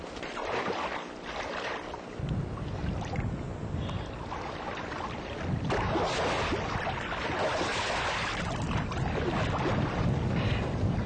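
A swimmer splashing through lake water, in uneven surges, with the loudest splashing about five and a half to eight and a half seconds in.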